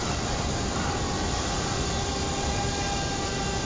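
Steady hiss with the faint, steady whine of small quadcopter drones flying overhead.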